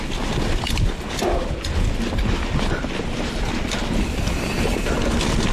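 Mountain bike rolling down a rough dirt trail: wind buffets the microphone over a steady rumble from the tyres, with a few sharp knocks and rattles from the bike over bumps.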